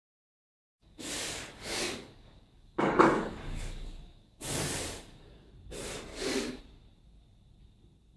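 A man's heavy breathing from the effort of kettlebell thrusters: starting about half a second in, four bursts of in-and-out breaths roughly a second and a half apart, with the third the loudest. A faint steady high tone runs underneath.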